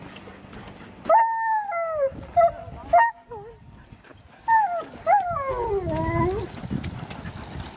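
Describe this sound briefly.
Alaskan malamute sled dogs howling and yelping.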